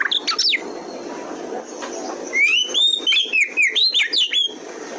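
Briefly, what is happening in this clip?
Oriental magpie-robin singing loudly.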